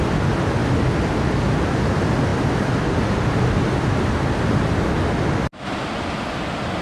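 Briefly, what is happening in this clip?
Steady rush of a mountain stream pouring over rocks.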